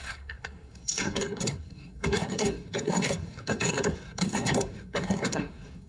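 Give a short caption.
Socket ratchet wrench clicking in a series of short bursts of rapid clicks as it tightens the outboard motor's mounting bolts through the boat's transom.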